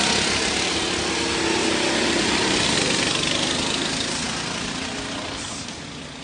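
Small go-kart engines running as two karts pass close by, then fading as the karts pull away around the track.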